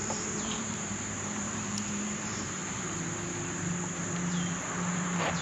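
Insects chirring steadily in a high, even drone, with a low steady hum underneath that drops slightly in pitch about three seconds in. A few faint clicks come near the end.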